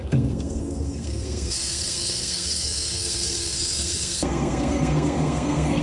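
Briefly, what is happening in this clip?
A bath bomb dropped into bathwater.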